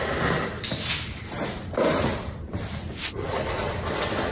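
A box cutter scraping and slicing along the packing tape on a cardboard box, the blade rubbing against the cardboard. A sharp knock about two seconds in.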